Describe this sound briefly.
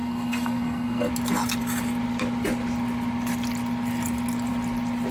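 A metal spoon knocking and scraping now and then against a stainless steel bowl of raw pork and pork liver being mixed with garlic and onion, with soft wet squishes of the meat. A handful of sharp clinks come at irregular moments.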